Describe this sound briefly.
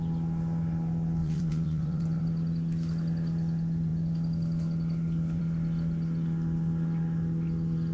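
A steady low hum with a stack of even overtones, unchanging throughout.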